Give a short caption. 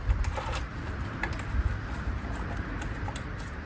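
Someone climbing aboard a small racing boat on its trailer.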